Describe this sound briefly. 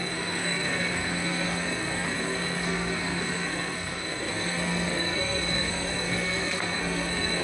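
Quadro Y-Jet in-tank mixer running steadily, a constant motor hum with a high whine over it, while it disperses the oil phase into the egg and water pre-mix.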